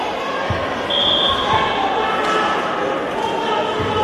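Voices calling out in a large sports hall, with a few dull thuds in the first two seconds as the wrestlers go down onto the mat in a takedown. A short high tone sounds about a second in.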